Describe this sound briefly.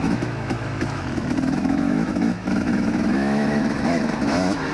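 2019 KTM 250XC two-stroke dirt bike engine running under load on a trail, its pitch rising and falling with the throttle.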